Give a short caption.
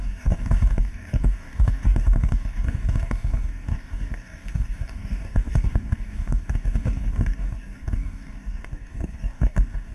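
Motorcycle riding slowly over a rough, stony gravel track: constant irregular knocks and jolts from the bumps over a deep rumble of the engine.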